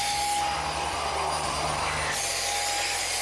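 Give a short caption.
Agaro Grand handheld bed vacuum cleaner running with a steady motor whine and suction hiss as it is passed over upholstery.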